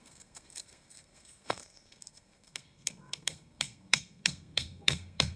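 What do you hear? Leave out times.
Tent being pitched: nylon fabric and gear rustling with a few single knocks.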